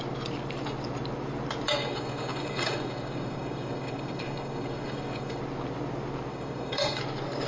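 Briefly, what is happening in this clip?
Metal spoon clinking against a ceramic pot while stirring tea eggs in their steeping liquid. Five sharp knocks, each with a brief ring.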